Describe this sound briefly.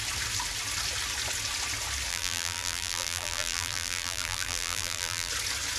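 Water pouring steadily into the bottom chamber of a homemade polypropylene sieve filter as it fills up toward the float valve, a continuous splashing trickle with a steady low rumble underneath.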